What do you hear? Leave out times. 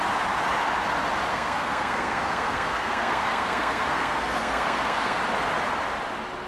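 Jet engines of a Boeing 777 running on the runway.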